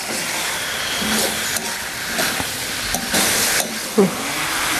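Tofu and green chillies sizzling in a hot metal wok, with a steady hiss while a metal spatula stirs and scrapes through them. The hiss swells briefly a little over three seconds in.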